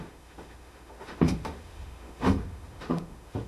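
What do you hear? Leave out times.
Hinged tube-frame solar panel rack being handled and swung down onto its base frame: a run of irregular knocks and clunks.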